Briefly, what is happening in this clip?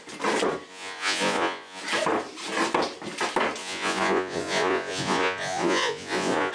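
A chair rattling and knocking as a bound captive struggles against her restraints.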